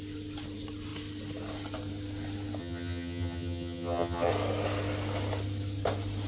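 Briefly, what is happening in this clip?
Steady low electrical hum from running aquarium equipment.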